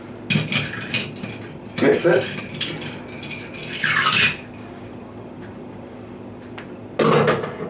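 Metal bar spoon stirring ice cubes in a Collins glass: ice and spoon clinking against the glass in three short bursts, then a louder clatter near the end.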